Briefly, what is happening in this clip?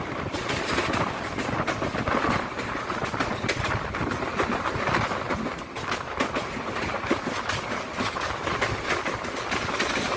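Brahmaputra Express passenger train running at speed, heard from an open carriage doorway: a steady rumble and clatter of steel wheels on the rails, full of quick irregular clicks.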